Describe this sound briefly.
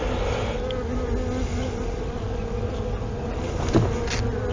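Honeybees buzzing over an open hive, a steady hum from a colony that is a little more defensive than usual.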